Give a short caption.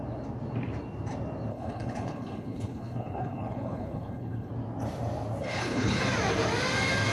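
A faint low hum.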